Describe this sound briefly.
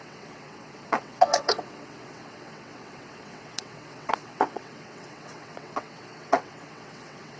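Hands kneading wheat flour and water into dough in a glass bowl: scattered sharp taps and clinks against the glass.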